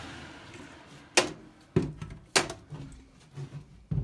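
Sheet-metal furnace access door being taken off and handled: a short scraping hiss, then three sharp knocks about half a second apart, and lighter taps near the end.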